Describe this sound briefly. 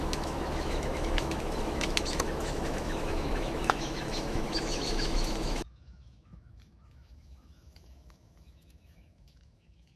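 Dawn outdoor ambience: birds chirping and calling over a steady rushing noise, with a few small clicks.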